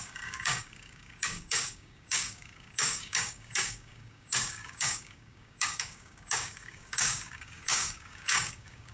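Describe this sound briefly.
Two spinning Beyblade Burst tops clashing in a plastic stadium.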